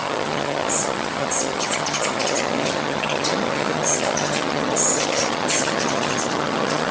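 A crowd of rufous and Anna's hummingbirds buzzing around a feeder: a steady hum of many wings, like a swarm of bees, with scattered short high chips and brief buzzy trills.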